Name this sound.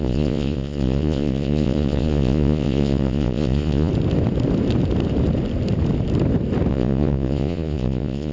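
skiing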